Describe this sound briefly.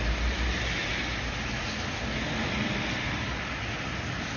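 Road traffic on a wet city street: a steady hiss of tyres, with the low rumble of passing cars swelling and fading several times.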